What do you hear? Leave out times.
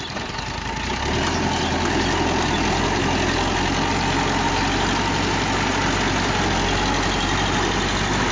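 TAFE 5900 DI tractor's diesel engine running steadily while the tractor drives a rotary tiller through mud.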